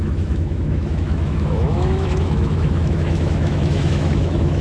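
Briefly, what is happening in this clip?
Boat's engine running, a steady low drone, with wind on the microphone.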